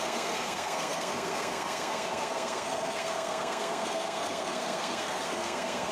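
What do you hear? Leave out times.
A strong stream of pumped water gushes steadily from an outlet pipe into a concrete tank, with a steady machine hum from the pump running and the water churned by bathers.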